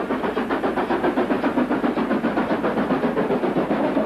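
Stanier Class 5 steam locomotive working hard up a steep gradient, its exhaust beating in a fast, even rhythm of about five beats a second as the train passes.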